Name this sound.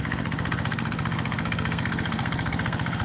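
hand tractor engine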